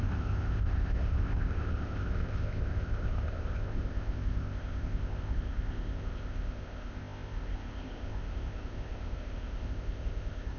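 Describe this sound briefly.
Street traffic.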